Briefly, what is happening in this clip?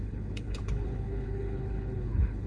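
Steady low hum of a car running at idle, with scattered sharp clicks from handling the interior trim.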